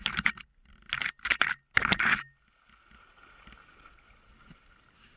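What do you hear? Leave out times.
Kayak paddles dipping and water washing around a kayak hull as it moves downstream.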